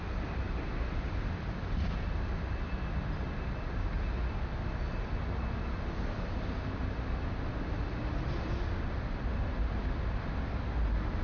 中央公園, Xindian District - in the Park
In the park, Bird calls, Traffic SoundEngineering Noise
Zoom H4n+ Rode NT4
New Taipei City, Taiwan, 28 June 2012